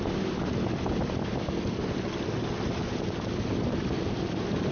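Wind buffeting the microphone aboard a boat under way, with a steady low engine drone and the wash of water underneath. The buffeting is choppiest in the first two seconds.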